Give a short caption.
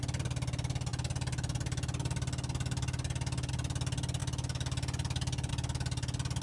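Small fishing boat's engine running steadily at a constant speed: an even low drone with a fast regular pulse, over a steady hiss.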